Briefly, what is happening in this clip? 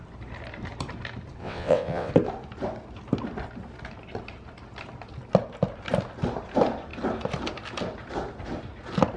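Dog eating out of a plastic slow-feeder bowl: a dense, irregular run of clicks and rattles as it licks and noses the food out of the bowl's ridges, the bowl knocking against the floor now and then.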